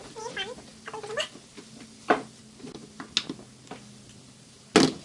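A cat meowing a few short times, over light clicks of a spatula and bowl against the wok and a faint steady hum, with a louder clatter near the end.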